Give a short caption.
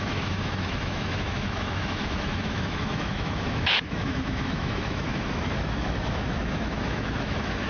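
CSX freight train passing at speed, a long line of autorack cars rolling by with a steady wheel-on-rail rumble and clatter.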